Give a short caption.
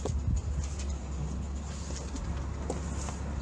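Steady low background rumble with scattered small clicks and knocks, typical of a phone being handled or bumped while it records.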